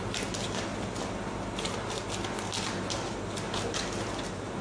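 Game cards being handled and thumbed through in the hand: faint, irregular crisp clicks and rustles, about a dozen over a few seconds.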